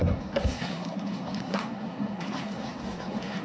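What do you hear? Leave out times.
Cinch binding punch working through a stack of paper.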